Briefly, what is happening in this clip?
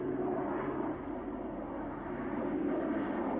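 Airbus A400M Atlas's four TP400 turboprop engines and eight-bladed propellers in flight, a steady distinctive hum over a rushing engine noise.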